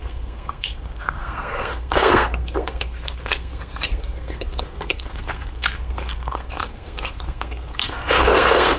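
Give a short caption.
Close-miked eating of budae jjigae: wet chewing and biting of sausage and noodles, with many small clicks of chopsticks and a wooden spoon.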